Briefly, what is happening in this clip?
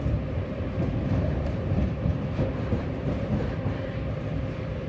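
Tram running along the track, heard from on board: a steady rumble with a constant low hum over it.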